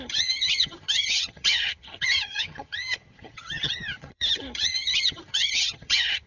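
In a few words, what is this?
puppy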